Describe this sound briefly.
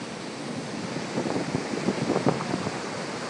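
Ocean surf breaking on the shore, a steady rush of waves and foam.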